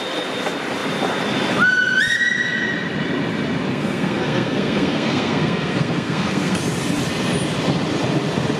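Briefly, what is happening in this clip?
Class 555.0 steam locomotive passing close by.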